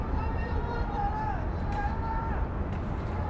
Taipei EXPO Park, Taiwan - Sitting in the park
Sitting in the park, Birds singing, Aircraft flying through, Traffic Sound, Binaural recordings, Zoom H4n+ Soundman OKM II